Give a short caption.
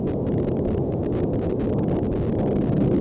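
Steady low rumble of a jet aircraft in flight, an even roar with most of its weight in the low and middle pitches.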